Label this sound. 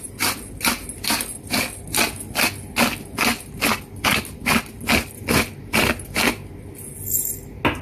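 spoon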